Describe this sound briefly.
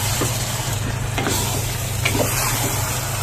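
Duck pieces sizzling in a clay pot while a wooden spatula stirs and scrapes through them and the dark soy sauces, with frequent short knocks of the spatula against the pot. A low steady hum runs underneath.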